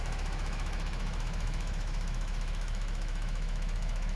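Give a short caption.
MAN TGX 26.400's straight-six diesel engine idling steadily.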